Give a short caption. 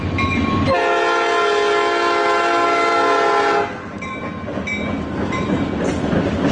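Canadian National diesel locomotive sounding its multi-tone horn for a grade crossing in the standard long, long, short, long pattern, over the fast steady dinging of the crossing bell.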